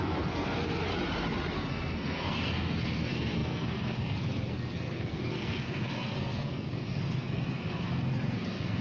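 Steady roadside traffic: passing trucks and motorbikes running by with their engine hum and tyre noise.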